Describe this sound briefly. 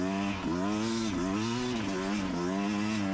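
Beta RR 250 Racing two-stroke engine, fitted with an S3 high-compression cylinder head, revving up and down under load as the bike is ridden on a dirt trail, its pitch rising and falling constantly.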